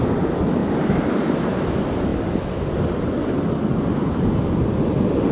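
Ocean surf breaking and washing up the sand as a steady rushing noise, with wind buffeting the microphone.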